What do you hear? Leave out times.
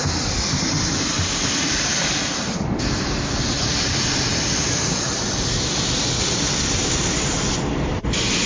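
Compressed-air spray gun hissing steadily as it sprays primer, breaking off briefly a few times.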